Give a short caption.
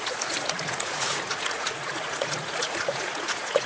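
Running water of a small stream or ditch trickling steadily, with scattered light splashes and drips.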